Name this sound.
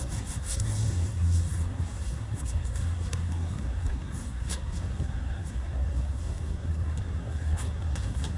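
foil pouch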